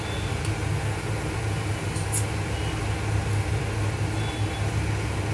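A steady low hum, with a light click about two seconds in.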